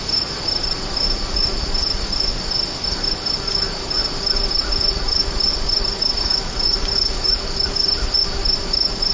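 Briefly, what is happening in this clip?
Crickets chirping faintly and steadily.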